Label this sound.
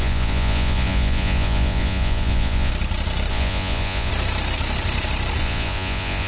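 motorcycle exhaust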